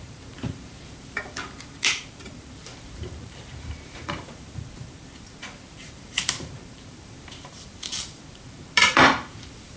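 Cauliflower being broken into florets and cut with a chef's knife on a wooden cutting board: scattered soft snaps and knife taps, with one louder knock near the end.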